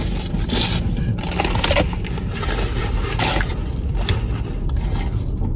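Paper and plastic fast-food wrappers rustling and crinkling in a few short bursts as food is handled, over a low steady hum inside the car.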